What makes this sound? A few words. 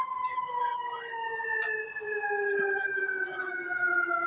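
siren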